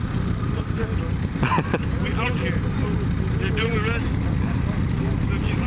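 Several motorcycle engines idling together, Harley-Davidson cruisers among them, as a steady low rumble. A rider laughs briefly about two seconds in.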